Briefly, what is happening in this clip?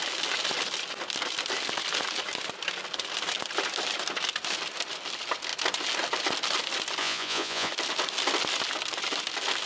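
Hail pelting the roof and windshield of a car, heard from inside the cabin: a dense, steady clatter of small impacts.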